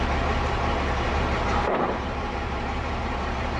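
Flatbed truck's engine idling steadily, with a brief sharp sound about one and a half seconds in.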